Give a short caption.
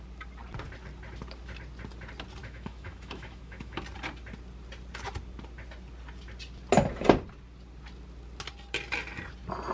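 Kitchen handling sounds: scattered light clicks and taps of a bottle and a ceramic bowl on a counter over a low steady hum.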